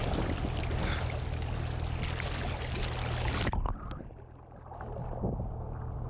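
Sea water sloshing and splashing around a hand-held action camera as a swimmer moves through the water, over a steady low hum. About three seconds in, the treble drops away suddenly and the sound turns muffled as the camera goes under the water, then it comes back up.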